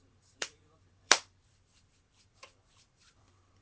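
A few sharp taps or clicks of handling noise, the loudest about a second in and a fainter one near the middle.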